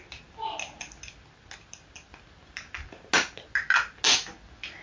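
Small hard-plastic lip balm cases, shaped like popsicles, tapped and clicked against each other for an ASMR sound: a scatter of light plastic clicks, with a few sharper taps about three to four and a half seconds in.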